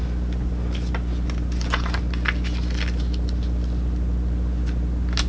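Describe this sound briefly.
Light scattered clicks and crinkles as hands press and smooth iron-on vinyl pieces on their clear plastic carrier sheets onto a painted wooden board, over a steady low hum.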